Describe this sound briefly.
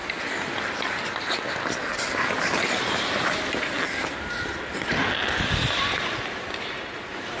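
Ice skates scraping and carving on rink ice, with sharp clacks of bandy sticks striking the ball and the ice scattered throughout.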